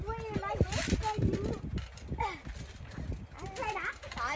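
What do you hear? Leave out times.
High-pitched children's voices talking, with soft footfalls and thuds on a trampoline mat.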